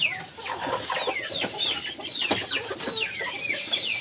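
Chickens calling: a continuous run of short, high-pitched calls that each fall in pitch, two or three a second, with lower clucks among them.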